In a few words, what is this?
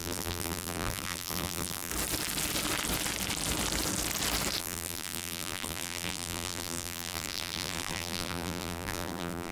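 melted cheese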